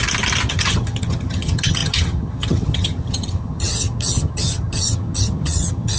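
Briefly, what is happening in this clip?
Aerosol spray-paint can spraying.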